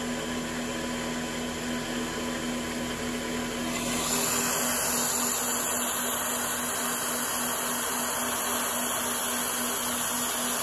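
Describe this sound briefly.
CNC knee mill's spindle running an end mill around a disc on a light finish contour pass, under a steady hiss of mist coolant spray.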